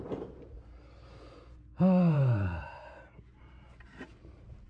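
A man's loud groan about two seconds in, its pitch falling steeply over under a second. A short clatter of handling noise at the start and a single tick near the end.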